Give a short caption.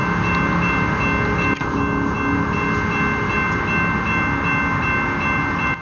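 Train running past.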